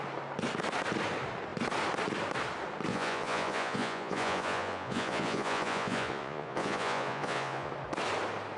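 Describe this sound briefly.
Fireworks cakes (multi-shot batteries) firing a rapid, continuous barrage of bangs and crackling bursts.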